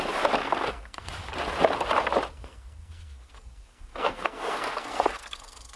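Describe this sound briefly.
A strapped bundle of cedar boards being shifted and handled.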